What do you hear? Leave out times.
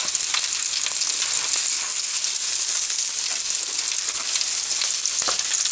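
T-bone steaks sizzling steadily in perforated aluminium grill trays on a grill, with a few faint crackles.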